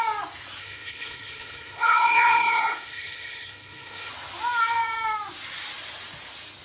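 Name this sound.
cat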